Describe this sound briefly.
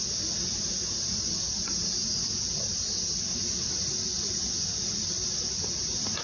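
A steady, high-pitched chorus of cicadas, with a few faint knocks.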